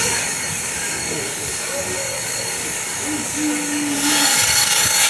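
Steam locomotive, ex Norfolk and Western 475, hissing as it vents steam, the hiss growing louder about four and a half seconds in.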